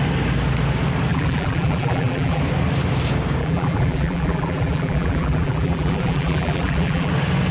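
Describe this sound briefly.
Steady low drone of idling diesel truck engines mixed with the constant noise of highway traffic.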